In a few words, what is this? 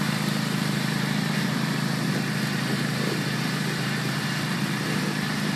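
ride-on mower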